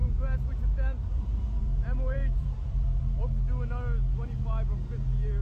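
A man talking in short phrases over a loud, steady low rumble.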